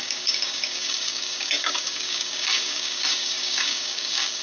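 Chopsticks stirring fusilli with minced beef and tomato sauce in a frying pan over the heat. The mixture sizzles underneath, with irregular light clicks of the chopsticks against the pan.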